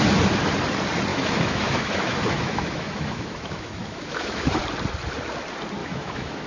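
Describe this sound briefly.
Small waves washing in over the shallows and rocks at the shoreline.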